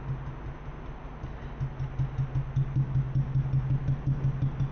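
Paintbrush dabbing paint onto a hollow jug: a quick run of soft taps, about five a second, starting a second or so in and growing louder.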